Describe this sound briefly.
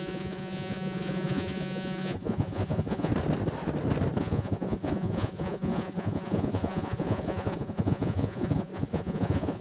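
Outboard motor of a small fishing boat running steadily under way, with water rushing past.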